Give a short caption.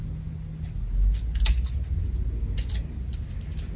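Thinning shears snipping through hair, short crisp snips coming intermittently and sometimes in quick runs, as weight is cut out of the hair behind the ears.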